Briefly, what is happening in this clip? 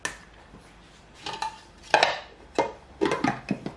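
Knocks and clinks of a glass mini chopper bowl and its plastic lid being handled and fitted.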